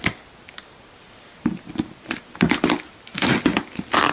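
Knife blade slitting the packing tape along a cardboard box's seam: short scraping, ripping strokes, sparse at first and coming in a quick run from about halfway in.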